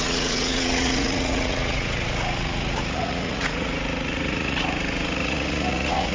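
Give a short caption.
Renault Master van's diesel engine idling steadily, heard with the bonnet open.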